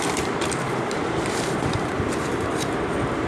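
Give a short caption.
A steady machine drone fills the background.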